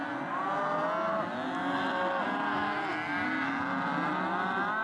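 A herd of Hereford calves at weaning bawling, many calls overlapping, with one long loud bawl starting near the end.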